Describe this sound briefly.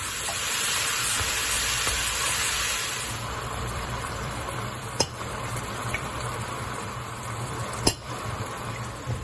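Whole spice seeds sizzling and crackling in hot oil in a stainless steel Dutch oven.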